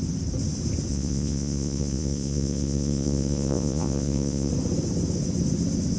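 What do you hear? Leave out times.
Steady shrill chorus of insects from the mangroves, over a low steady rumble.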